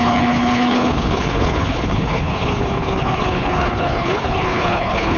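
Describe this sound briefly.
Ferrari 333 SP's V12 racing engine at full throttle, heard onboard.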